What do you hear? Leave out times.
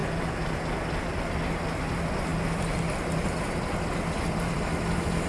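Heavy diesel engine running steadily at idle.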